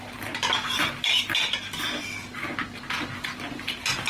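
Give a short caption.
Spoons and forks clinking and scraping against ceramic bowls of noodle soup in many short, irregular clicks, with eating noises in between.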